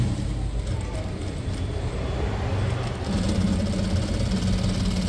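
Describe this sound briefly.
Industrial single-needle lockstitch sewing machine running, stitching a seam through heavy embroidered lehenga fabric.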